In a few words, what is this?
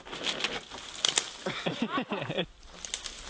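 human voice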